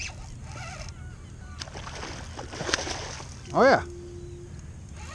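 A hooked fish thrashing and splashing at the surface right beside the kayak, a short burst of water noise about one and a half to two and a half seconds in.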